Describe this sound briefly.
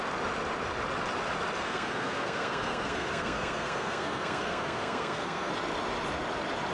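The Colorado River flowing, a steady even rush of moving water.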